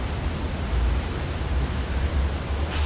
Bleialf, Deutschland - Geräusche in der Kirche / Sounds in the Church
Geräusche in Sankt Maria Himmelfahrt, Schritte, Autos draußen.
Noises in St. Mary of the Assumption, steps, cars outside.
Bleialf, Germany